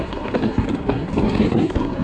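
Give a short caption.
Mountain bike riding down rocky singletrack: tyres rolling and crunching over loose stones, and the bike rattling, with irregular sharp knocks as it hits rocks.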